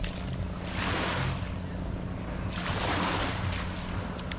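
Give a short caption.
Small waves lapping at a sandy shoreline.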